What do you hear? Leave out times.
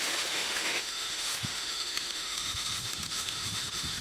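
Sandblasting gun blasting abrasive grit with compressed air onto a moped frame.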